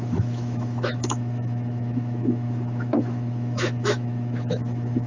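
A few faint, scattered clicks and light handling noises over a steady low hum.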